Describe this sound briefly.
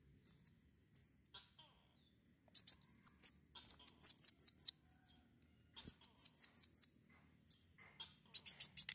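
Sunbird (kolibri daun) calling without pause.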